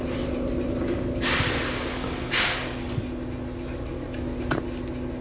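Bus engine idling with a steady hum, with two bursts of air hissing from the bus's pneumatics about one and a half seconds in, and a couple of sharp clicks near the end.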